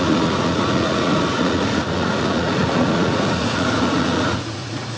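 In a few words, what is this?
water tap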